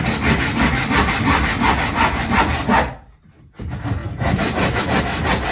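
Hand saw cutting a softwood bar in rhythmic strokes, through a knot. The sawing runs in two bouts, with a short pause about three seconds in.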